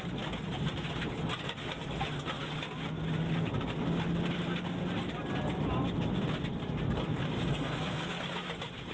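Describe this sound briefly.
Subaru Impreza N4 rally car's turbocharged flat-four engine heard from inside the cabin under full stage pace, its pitch repeatedly rising and dropping as it is driven hard through the gears.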